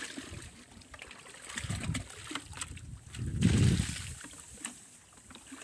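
Muddy water sloshing and splashing in a shallow drain as it is scooped up with a plastic bucket, with two heavier sloshes, one about two seconds in and a louder one near four seconds.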